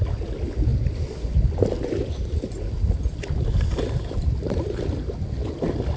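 Wind buffeting the microphone: an uneven low rumble, with a few faint clicks.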